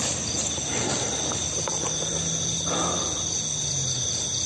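Steady high chirring of night insects, with a couple of faint clicks near the middle.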